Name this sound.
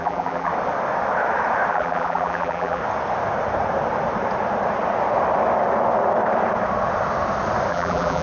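road traffic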